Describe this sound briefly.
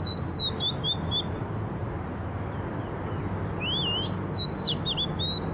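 Oriental magpie-robin singing.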